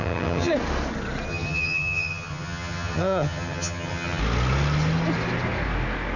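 A passenger van driving past on the road, heard as a steady low engine rumble, with a short shout about half a second in and another about three seconds in.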